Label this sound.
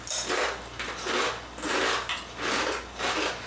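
chip crunching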